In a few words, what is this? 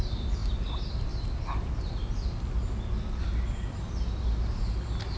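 bird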